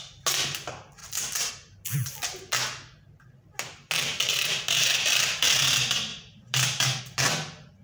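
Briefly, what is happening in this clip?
Packing tape being pulled off the roll and pressed down on a cardboard box: a series of short rasping rips.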